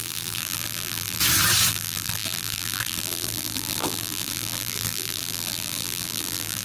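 Water running steadily from a tap into a sink, with a light knock about three and a half seconds in.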